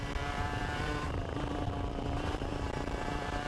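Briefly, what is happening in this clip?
Motorcycle engine pulling under way.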